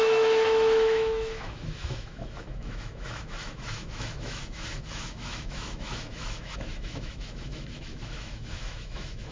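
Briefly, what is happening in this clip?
Vacuum cleaner running with a steady whine, sucking sanding dust off plywood floorboards.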